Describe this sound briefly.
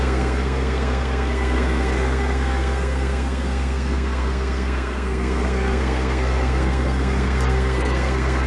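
Kubota L4701 compact tractor's four-cylinder diesel engine running steadily while the tractor pushes snow.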